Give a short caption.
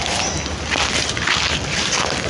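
Footsteps through undergrowth, about five uneven steps, faint.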